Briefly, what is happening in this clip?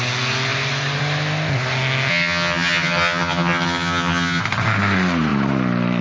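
Rally cars at full attack on a special stage: engines revving hard, pitch climbing through upshifts and dropping off for braking.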